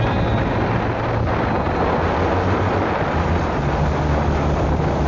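Motor passenger boats running at speed on a river: a steady engine drone with rushing water and wind on the microphone. The engine note shifts about three and a half seconds in.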